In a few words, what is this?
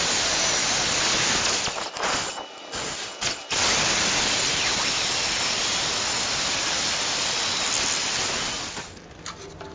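power drill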